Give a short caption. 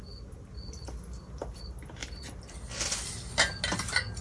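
Household items being handled.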